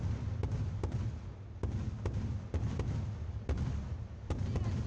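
Fireworks grand finale: a fast run of aerial shell bursts, sharp bangs about every half second over a constant low rumble of booms.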